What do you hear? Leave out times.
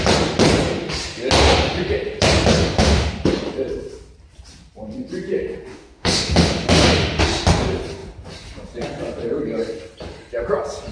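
Boxing-gloved punches smacking into leather focus mitts in quick combinations of two to four strikes, with short pauses between the combinations. Each strike echoes in a large hall.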